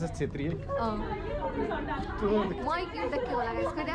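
Speech only: several people talking over one another, one voice close and others around it.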